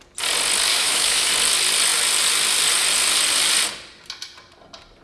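Cordless ratchet running steadily for about three and a half seconds, spinning off the last top nut holding the front shock and coil spring assembly. It starts about half a second in and cuts off suddenly.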